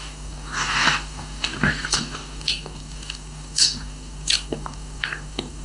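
Cardboard whisky gift box being picked up and handled. A short soft scrape comes about a second in, followed by faint, scattered sharp clicks and ticks as the box is turned in the hands.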